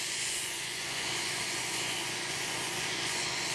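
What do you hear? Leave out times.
Handheld spot sandblaster gun blasting abrasive grit against a rusty steel truck frame.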